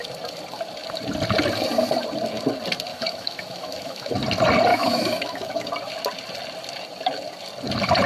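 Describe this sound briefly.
Scuba diving regulator underwater.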